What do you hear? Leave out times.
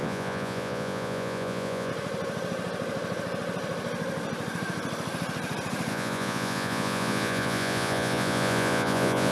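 2011 Honda Forza Z scooter's 250 cc single-cylinder engine idling through an aftermarket muffler.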